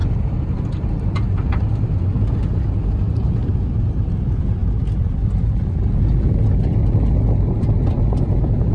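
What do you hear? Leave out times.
Tyre and road noise inside a Toyota Yaris driving on a gravel road.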